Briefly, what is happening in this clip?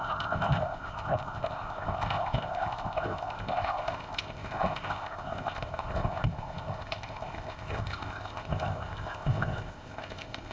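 Water heard through a camera held under the surface while snorkeling: a steady, muffled water rush with rumble and many small clicks.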